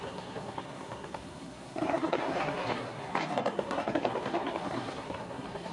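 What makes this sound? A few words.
fireworks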